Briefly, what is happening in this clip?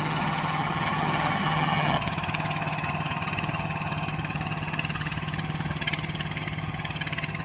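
Motor Sich MB-9E walk-behind tractor engine running steadily under load as it drags a harrow through soft soil, slowly growing louder as it comes closer.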